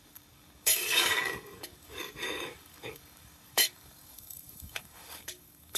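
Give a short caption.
Kookoo frying in oil on a large steel pan over a wood fire: a low sizzle.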